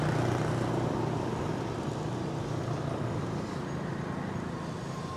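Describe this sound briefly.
Street traffic with motorbike engines running and tyres on the road, heard from a moving vehicle.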